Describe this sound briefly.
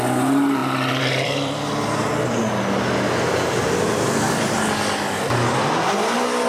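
Twin-turbo V8 engines of BMW M6 coupes and Gran Coupes revving and accelerating away, loud, the engine pitch rising and falling again and again. Several separate passes follow one another, each cut off abruptly.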